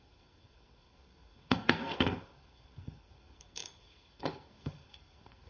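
Low room tone, then a quick cluster of knocks and clicks about one and a half seconds in, followed by a few lighter single clicks: small objects being handled.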